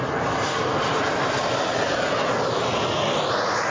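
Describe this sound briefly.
Yak-130 jet making a low pass along the runway with its gear down: a loud, steady jet roar.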